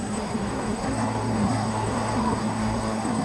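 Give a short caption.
Multirotor FPV drone's electric motors and propellers droning steadily as heard from its onboard camera, with rushing air noise.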